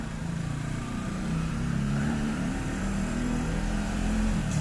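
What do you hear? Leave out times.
Benelli motorcycle engine running at low speed, its pitch rising and falling with the throttle.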